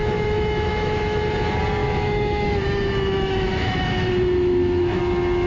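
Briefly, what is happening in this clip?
Racing motorcycle engine held at high revs at full speed, a steady high-pitched note that drifts slowly lower.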